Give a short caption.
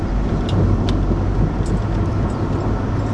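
Car driving, heard from inside the cabin: a steady rumble of engine and tyre noise, with a few brief knocks along the way.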